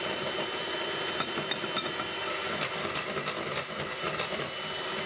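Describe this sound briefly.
Electric hand mixer running at high speed, its beaters whisking egg yolks and powdered sugar in a glass bowl, with a steady motor whine.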